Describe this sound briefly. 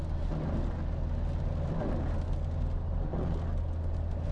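Car cabin noise while driving on a wet road in rain: a steady low rumble of engine and tyres with a hiss of spray and rain.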